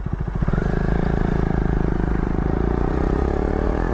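KTM Duke 250's single-cylinder engine accelerating the bike away from low speed. At first the separate firing pulses can be picked out, then under more throttle about a second in it becomes a louder, steady pull.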